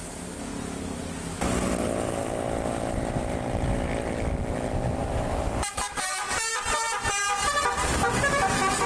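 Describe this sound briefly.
Multi-tone 'telolet' bus horns playing short stepping tunes over bus engines and road traffic.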